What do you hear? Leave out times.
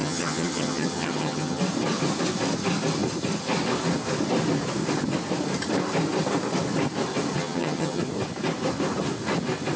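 Steam locomotive working its train, heard close from the carriage just behind it: continuous hissing steam and exhaust mixed with the run of wheels on the rails.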